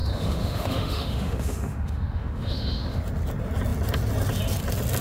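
Electric RC rock crawler's motor and drivetrain running as the truck climbs slowly over rock, with birds chirping a few times.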